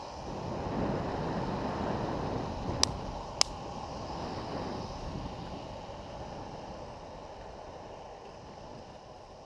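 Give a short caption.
Longboard rolling fast downhill on asphalt: wheels rumbling, with wind rushing over the camera microphone.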